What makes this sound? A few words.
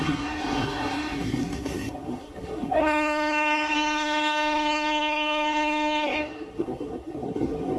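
train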